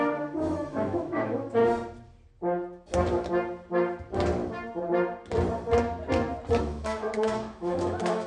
Isny im Allgäu, Schuhplattlerprobe - Schuhplattlerprobe